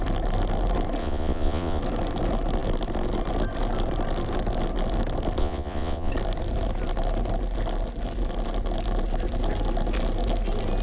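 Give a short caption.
Steady wind rushing over a bike-mounted camera microphone that has no wind suppression, with the low rumble of the bicycle rolling along.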